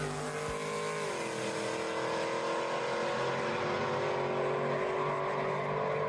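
A supercharged all-wheel-drive truck and a naturally aspirated Camaro drag racing at full throttle. The engines are loud and steady, dropping in pitch in steps about a second in and again near the end.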